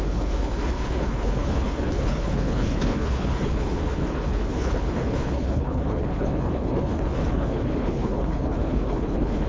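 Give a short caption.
Steady rumble and rattle of a moving freight train, heard from on board an open freight car.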